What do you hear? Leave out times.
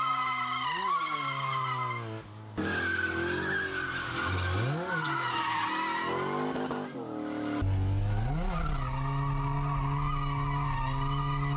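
Cars drifting: engines revving up and falling back again and again, with tyres squealing.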